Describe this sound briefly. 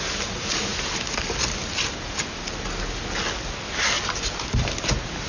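Soft pink slime being kneaded and folded by hand: faint sticky crackles and small clicks.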